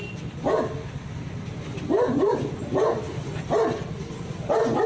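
A dog barking repeatedly in about five short bouts, some of them double barks, over a steady background murmur.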